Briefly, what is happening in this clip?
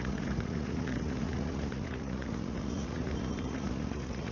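Briggs & Stratton LO206 four-stroke kart engine at racing speed, heard up close from on the kart.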